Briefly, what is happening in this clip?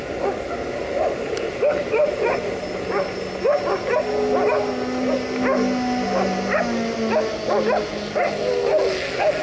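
A dog barking over and over in irregular runs of short barks.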